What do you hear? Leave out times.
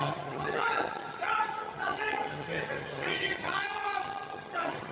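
Players shouting to each other across a football pitch: a string of short calls.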